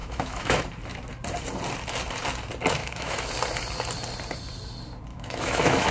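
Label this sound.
plastic mailer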